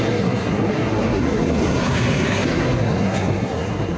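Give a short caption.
Traffic passing close by: a panel van's engine and tyres as it drives past.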